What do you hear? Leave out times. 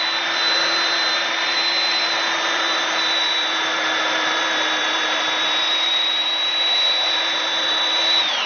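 Electric sander running steadily with a high whine as it grinds down knot lumps on a cedar timber.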